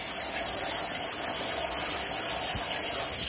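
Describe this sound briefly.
CNC gantry cutting machine's torch cutting through steel plate, giving a steady hiss.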